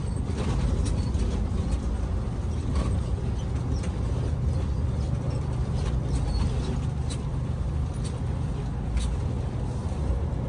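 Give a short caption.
Passenger bus engine and road noise heard from inside the cabin: a steady low drone.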